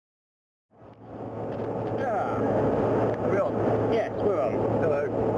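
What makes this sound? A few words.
car interior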